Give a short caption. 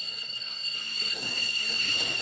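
F-16 fighter jet taxiing past.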